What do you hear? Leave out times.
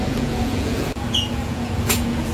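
Steady hum inside a passenger train coach, a constant low tone under even machinery noise.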